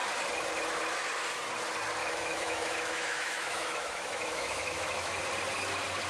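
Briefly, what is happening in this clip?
Heavy truck engine running with steady mechanical noise.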